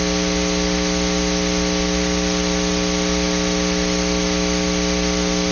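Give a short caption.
Steady electrical hum with hiss, a buzz made of several fixed tones that never changes.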